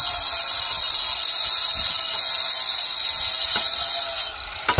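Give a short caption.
Angle grinder cutting into a concrete block wall, scoring out the opening for an electrical box. It runs loud with a high whine in two long cuts.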